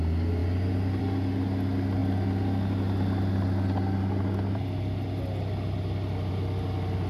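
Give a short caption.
Heavy earthmoving machinery's diesel engine running loudly, its pitch stepping up and down as the revs change.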